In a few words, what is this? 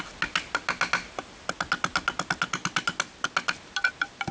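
drill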